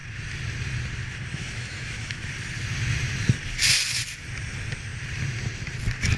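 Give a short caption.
Splitboard riding down through snow, a steady rushing hiss of the board sliding over the surface.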